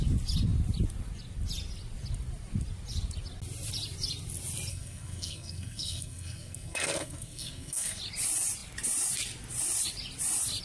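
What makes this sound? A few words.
rice tray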